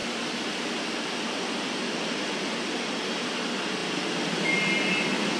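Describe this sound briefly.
Madrid Metro Serie 2000-A train standing at an underground platform, its steady hum growing gradually louder.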